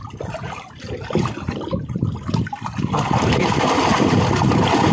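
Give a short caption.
Fish thrashing in a net drawn tight in a fish cage, with hands grabbing among them in the water.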